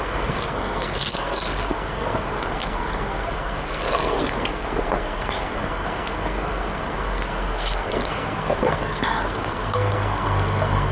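A person chewing mouthfuls of instant noodles, with scattered short clicks and scrapes of chopsticks and a metal spoon in a ceramic bowl.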